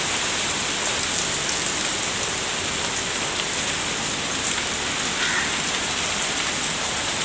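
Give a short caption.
Steady rain falling: an even hiss dotted with many small drop ticks.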